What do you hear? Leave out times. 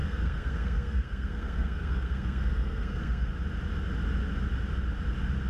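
Tanarg flex-wing trike's engine and pusher propeller running steadily in flight.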